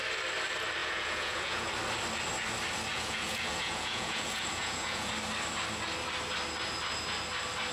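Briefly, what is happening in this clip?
Passenger train cars rolling past on the rails, the rushing wheel noise fading as the rear of the train moves away.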